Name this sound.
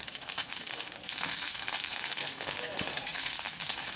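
wildfire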